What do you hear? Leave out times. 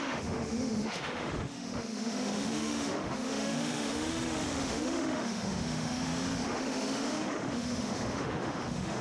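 Quadcopter's brushless motors (Sunnysky 2212 1400Kv) spinning 8-inch propellers in flight, a continuous buzz whose pitch rises and falls again and again as the throttle changes, over a rushing noise of air across the on-board microphone.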